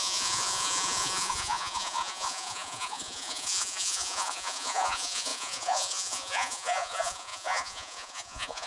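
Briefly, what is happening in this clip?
A beagle panting, with many short, irregular breath sounds.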